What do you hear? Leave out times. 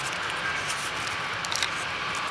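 Cardboard box, foam and clear plastic case being handled during unboxing.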